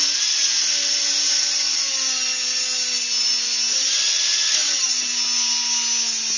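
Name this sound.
circular saw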